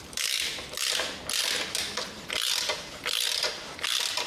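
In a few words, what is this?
ratchet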